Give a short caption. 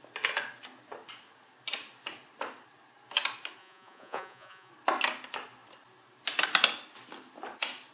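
Large plastic building blocks and gear pieces clicking and clattering as they are handled, fitted together and set down. The sound comes as irregular taps and knocks with short gaps between them.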